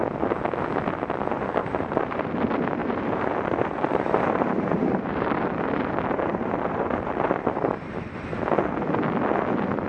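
Wind rushing over the microphone of a camera riding on a moving bicycle, an uneven steady noise that swells and dips.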